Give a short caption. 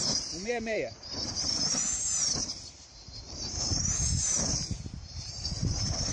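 High-pitched whistling of a K2m radio-controlled glider flying dynamic-soaring laps at speed. The whistle swells and rises.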